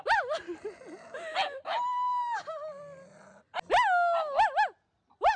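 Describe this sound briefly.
Pug barking and yapping over and over in short, sharp bursts.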